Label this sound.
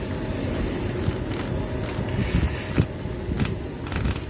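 electrical plug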